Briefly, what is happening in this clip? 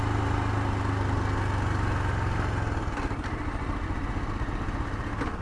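Motorcycle engine running steadily while riding at road speed, with wind and tyre noise on the handlebar-mounted microphone.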